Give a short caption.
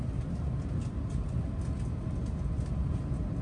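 Airbus A350 landing, heard from inside the passenger cabin: a steady low rumble of airflow and engines on short final.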